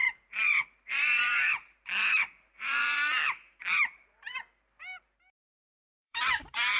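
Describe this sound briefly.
Monkey calls: a run of high-pitched squeals and short chattering chirps in bursts.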